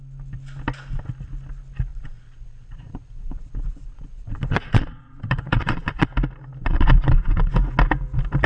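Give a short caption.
Handling noise from a body-worn or hand-held camera jostled as its wearer moves about: a steady low rumble with irregular knocks and rustles.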